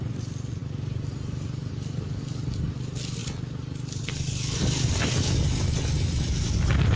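Honda motorcycle engine running at a steady low note while riding, with wind buffeting the microphone that grows louder about four and a half seconds in.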